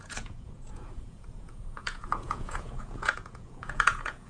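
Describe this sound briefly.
Irregular small clicks and taps of hard plastic parts of a Dyson V10 cordless vacuum being pried at with a flat screwdriver and handled on a bench.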